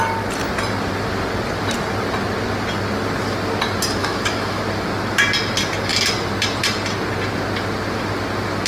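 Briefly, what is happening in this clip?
Metal tubes and fittings of a laundry organizer frame clinking and clicking now and then as the parts are handled and joined by hand.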